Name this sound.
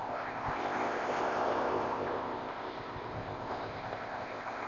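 waves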